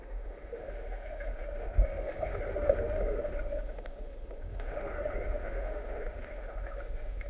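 Underwater audio of water rushing and bubbling past the camera, swelling and easing a couple of times over a steady low rumble.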